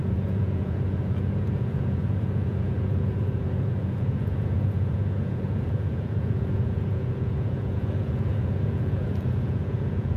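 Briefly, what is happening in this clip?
Steady road noise of a car cruising at motorway speed, heard from inside the cabin: a constant low rumble of tyres and engine with a faint steady hum above it.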